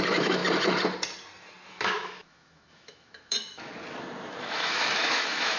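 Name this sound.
saw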